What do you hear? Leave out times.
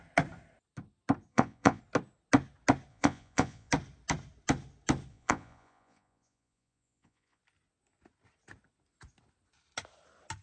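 Hammer blows on wooden wall planks, likely nails being driven.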